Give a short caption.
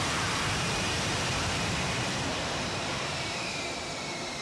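F-35B Lightning II jet engine noise during vertical landing and hover: a loud, dense roar with a high whine that slides down in pitch. The level jumps abruptly several times as shots change.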